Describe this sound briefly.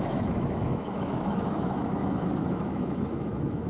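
ScotRail Class 158 diesel multiple unit running past close by.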